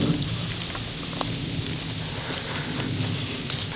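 Footsteps through dry leaf litter on a forest floor: scattered crackles over a steady low rumble of wind on the microphone.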